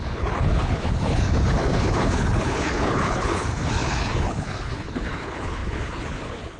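Wind buffeting an action camera's microphone while riding down a snow slope behind a snowboarder, mixed with the hiss of boards sliding over snow; the rush gradually fades toward the end.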